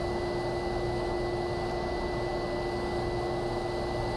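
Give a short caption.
Workshop dust collector running steadily: a loud, even rush of air with a steady hum and a thin high whine over it.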